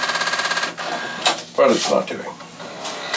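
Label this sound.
floppy disk drive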